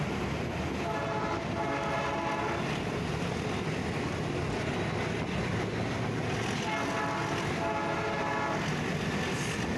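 Moving train heard from on board: a steady running rumble of wheels and diesel. The Alco RS8 locomotive's horn sounds two short blasts about a second in, and two more about seven seconds in.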